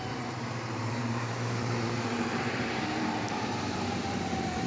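Sport motorcycle engine running at low speed as the bike approaches, its sound growing gradually louder.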